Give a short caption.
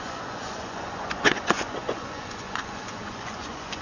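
Handling noise from fingers on a phone camera: about a dozen scattered sharp clicks and taps.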